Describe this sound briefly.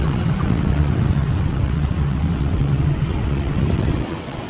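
Wind buffeting the microphone over street traffic noise.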